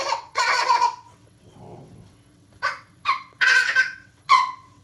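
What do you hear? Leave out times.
Toddler laughing in excited bursts.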